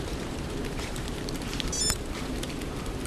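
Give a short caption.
Rain falling and dripping through a redwood forest: scattered drops tick on leaves and the forest floor over a steady low hiss.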